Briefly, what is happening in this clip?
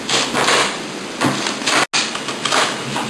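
Handling noise from a small plastic USB microscope and its cable.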